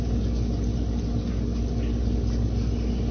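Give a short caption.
A cat eating fast from a bowl close to the microphone.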